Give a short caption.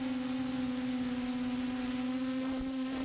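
FPV quadcopter's electric motors and propellers humming steadily, heard from its onboard camera.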